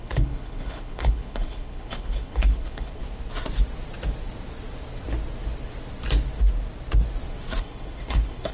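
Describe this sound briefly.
2016 Panini Phoenix football trading cards being handled by hand: quiet, irregular clicks and taps as the cards are flicked through, squared up and set down on the table.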